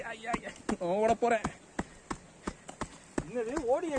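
Footsteps of several people climbing rough earthen steps on a trail, a quick run of sharp step sounds, with voices calling out between them.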